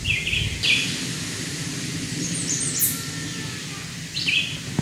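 Woodland birds giving short chirps, several scattered calls over a steady low background noise.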